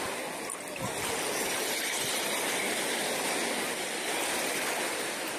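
Sea surf washing onto a sand beach: a steady rushing hiss that swells about one and a half seconds in and then eases off. A brief click just under half a second in.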